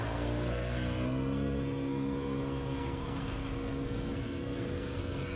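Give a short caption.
Motor scooter engine riding along under a steady low wind rumble on a helmet-mounted microphone.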